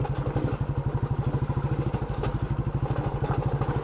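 Motorcycle engine running steadily while riding, its exhaust pulses coming fast and even.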